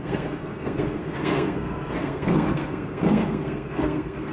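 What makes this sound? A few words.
power press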